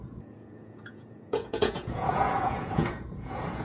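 Knocks and a scraping slide as a stainless slow cooker is pushed across a wooden tabletop, starting about one and a half seconds in.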